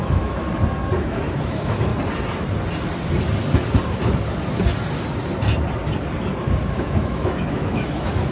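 A hybrid hydraulic-electric injection moulding machine (285AE-HB STM) running its cycle, with steady mechanical noise and scattered clicks and knocks, over exhibition-hall noise.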